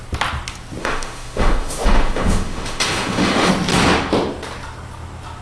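Rummaging and handling noises: a string of knocks and thuds as objects are picked up and moved, the loudest about three and a half seconds in.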